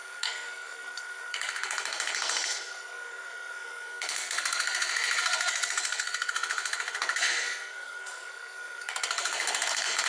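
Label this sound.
wood lathe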